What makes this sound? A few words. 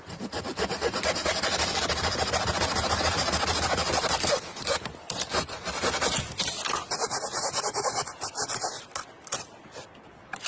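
hand saw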